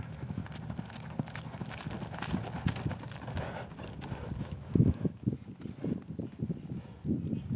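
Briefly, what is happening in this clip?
A horse's hoofbeats on soft arena dirt as it runs a barrel pattern, over a steady low hum.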